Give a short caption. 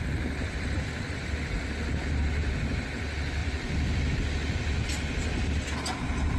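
Steady low drone of a standing passenger train's diesel engine idling.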